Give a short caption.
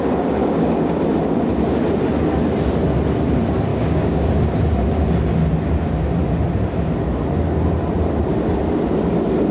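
Milan Metro line M3 train running through the tunnel, heard from inside the car: a steady, loud rumble of wheels on rails and traction motors.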